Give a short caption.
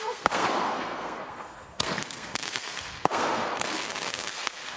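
Ground firework battery firing shot after shot.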